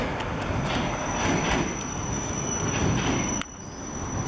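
Train noise on the rails: a dense rumble with a steady high-pitched whine over it. The rumble drops off suddenly about three and a half seconds in, while the whine carries on.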